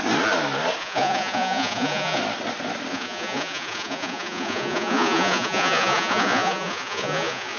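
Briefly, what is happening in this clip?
Off-road enduro motorcycle engines revving on and off, the pitch rising and falling with the throttle.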